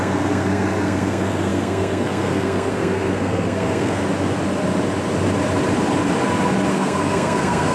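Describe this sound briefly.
Tea-processing machinery running in a tea factory: a loud, steady mechanical hum and rumble with a faint steady high tone over it.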